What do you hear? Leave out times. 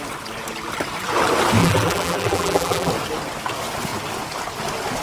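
Water churning and splashing in a small tarp-lined pond, stirred up by catfish moving at the surface.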